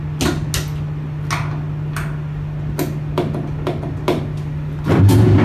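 Whirlpool electric dryer running with its broken door switch held in by hand: a steady low hum with irregular clicks and light knocks. About four and a half seconds in, the hum changes to a louder, rougher rumble.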